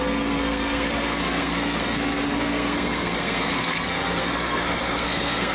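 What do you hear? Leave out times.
Caterpillar E120B hydraulic excavator's diesel engine running steadily with a constant drone as it digs and loads.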